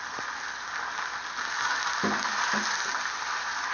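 Shredded cabbage and carrot sizzling steadily in hot oil in a clay pot, with a few light clicks of a metal slotted spoon against the pot.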